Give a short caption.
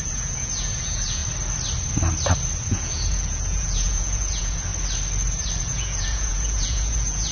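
Steady high-pitched drone of insects in the riverside vegetation.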